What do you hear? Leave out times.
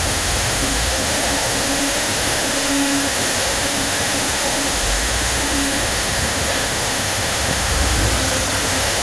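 RoboWash LK101KP touchless automatic car wash running.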